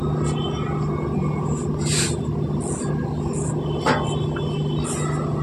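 Steady low hum and rumble of background noise, with a brief faint hiss about two seconds in and a short click about four seconds in.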